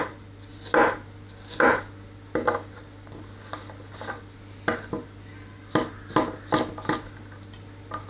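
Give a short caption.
A 230 mm gyuto chef's knife slices through a raw carrot into rounds on a wooden chopping board, each stroke a crisp crunch ending in a knock on the board.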